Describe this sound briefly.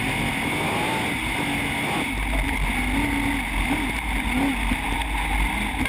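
Sprintcar V8 engine heard through an onboard cockpit camera.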